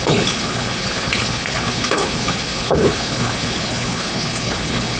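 A few sharp metallic clinks of a hand wrench on a nut on the Borg-Warner Velvet Drive transmission's mounting stud, four within about three seconds, over a steady low hum.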